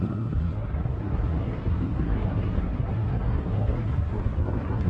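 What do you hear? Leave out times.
Wind rushing and buffeting over the microphone on a moving motorcycle, with the KTM Duke 200's single-cylinder engine running underneath at road speed.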